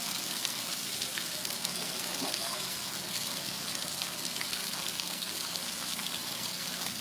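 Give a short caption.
Many small fish flopping on a concrete quay, making a continuous light patter of tiny slaps, over a faint steady low hum.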